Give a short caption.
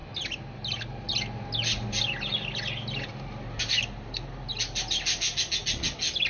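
Budgerigars chirping in short, sharp calls, coming in quick runs at times, over a low steady hum.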